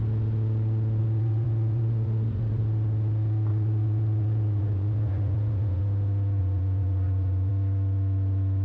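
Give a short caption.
Saab 2000 turboprop engine and six-bladed propeller heard from a cabin seat beside it in flight.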